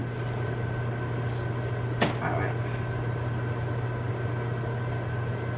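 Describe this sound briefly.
Steady electrical hum of a kitchen appliance throughout.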